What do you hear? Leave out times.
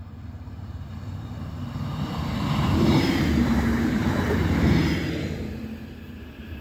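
A DB Regio diesel multiple unit passing over the level crossing.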